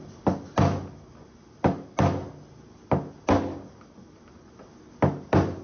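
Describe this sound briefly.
Hammer striking a screwdriver set against the metal lock ring of a fuel tank's sending unit, driving the ring around to seal the unit into the tank. About eleven sharp metallic taps, mostly in quick pairs, each ringing briefly.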